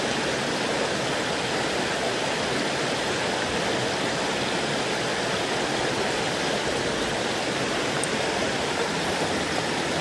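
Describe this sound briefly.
Mountain stream running over rocks in a steady rush of water, broken by a few short, sharp clicks.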